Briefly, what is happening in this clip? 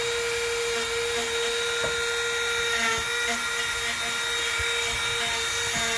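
Dremel rotary tool running at speed through its flex shaft, a steady high whine, as its small ball-shaped bit grinds into the wood of a carving.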